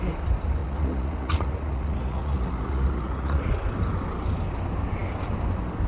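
Steady low rumble of street noise with faint voices in the background. There is one short sharp click about one and a half seconds in.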